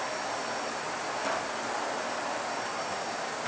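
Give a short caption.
Vacuum cleaner running steadily: a continuous even rush of air with a faint steady whine, and a few brief clicks scattered through.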